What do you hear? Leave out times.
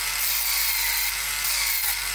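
Clatronic battery-powered electric nail file running with a steady motor hum.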